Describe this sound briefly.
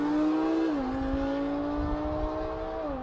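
Audi R8 V10 Plus's V10 engine, breathing through a Fi Exhaust valved catback, accelerating hard through the gears in launches and flybys. Its pitch climbs steeply and falls sharply at each upshift, over several separate runs.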